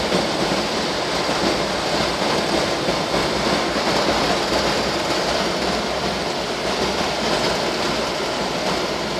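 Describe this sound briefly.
Screw continuous carbonization furnace plant running: a steady, loud machine rumble and hiss.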